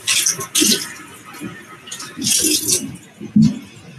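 Cold tap water from a kitchen faucet splashing over a lock of raw wool as it is rinsed and squeezed by hand in a stainless steel sink, coming in short uneven spells, with one sharper sound shortly before the end.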